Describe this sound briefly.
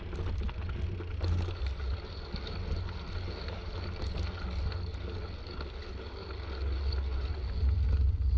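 Wind buffeting a helmet or handlebar camera's microphone as a mountain bike rides a rough dirt trail.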